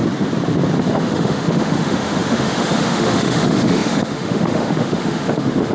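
Sea surf breaking and washing up a sandy beach, mixed with wind buffeting the microphone, with a few short knocks near the end.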